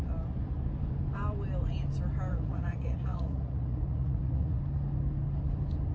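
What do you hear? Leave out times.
Steady road and engine rumble inside a car cruising at highway speed.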